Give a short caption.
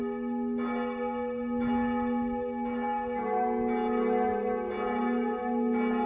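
Full peal of church bells.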